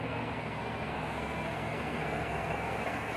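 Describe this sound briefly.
Heavy trucks' diesel engines running as they climb a hill road.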